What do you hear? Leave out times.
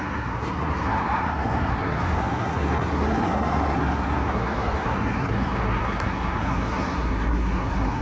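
Steady road-traffic noise from cars, an even rushing sound with a low rumble that holds level throughout, with no single car standing out.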